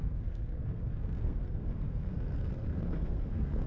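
Steady low rumble of wind buffeting the microphone while riding an electric unicycle along a dry dirt trail, with a few faint ticks of grit under the tyre.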